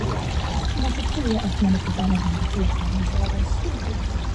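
Water trickling steadily over the cobbles and rock of a stone-lined artificial stream, with faint voices in the background.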